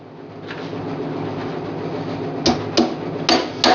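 Hammer driving 2-inch galvanized nails into the corner joints of a wooden hive box: after a pause of about two and a half seconds, five quick strikes, about three a second.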